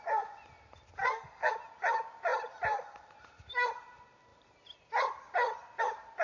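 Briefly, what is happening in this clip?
Bay dog barking at a cornered wild hog, holding it at bay.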